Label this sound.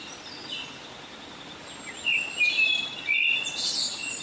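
songbird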